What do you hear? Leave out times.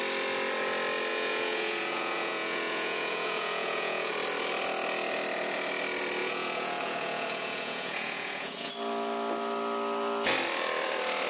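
Pneumatic air scraper, an air hammer with a wide flat chisel blade, running hard against steel stair treads as it strips old floor-covering residue down to the metal.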